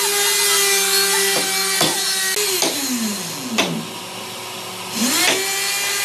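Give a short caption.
Handheld electric power tool cutting wood, its motor whining at a steady pitch.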